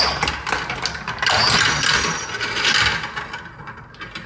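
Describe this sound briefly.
Ratcheting plastic clicking from the hand crank of a VTech Marble Rush corkscrew lift being turned, with marbles clattering on the plastic track pieces.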